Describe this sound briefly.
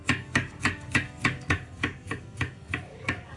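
Santoku knife chopping garlic and ginger on a bamboo cutting board.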